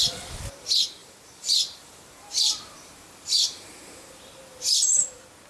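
A small bird calling over and over: one short, high chirp about once a second.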